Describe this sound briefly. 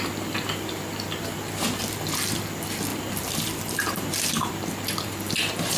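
Close-up mouth sounds of eating pork curry with rice.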